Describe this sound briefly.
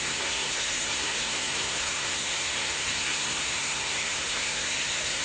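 Band sawmill running steadily as it saws a teak log: a loud, even machine hiss and hum from the motor and the running band blade.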